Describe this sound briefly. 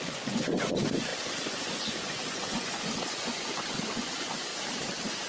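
Steady trickling and rushing of aquarium tank water.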